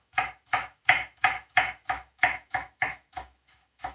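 Kitchen knife slicing a potato into fine matchstick strips on a plastic cutting board: a steady run of sharp knocks, about three a second, each stroke of the blade striking the board.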